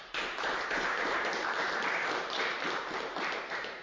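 Applause from a small audience: a few claps at first, then steady clapping that dies away near the end.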